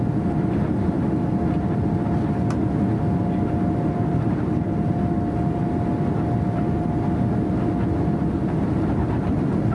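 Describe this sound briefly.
Steady cabin rumble and hiss of a Boeing 787-9 taxiing, its engines at low thrust.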